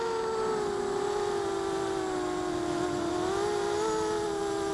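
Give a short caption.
Electric motors and propellers of an ImmersionRC Vortex FPV racing quadcopter whining steadily in flight, the pitch wavering up and down with the throttle.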